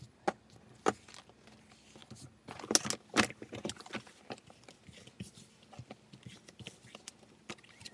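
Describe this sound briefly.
Handling of leathercraft tools and materials on a cutting mat: scattered clinks, taps and rustles as a steel ruler, metal pattern weights, paper patterns and stiff crocodile leather are moved, with a few longer scraping strokes along the ruler.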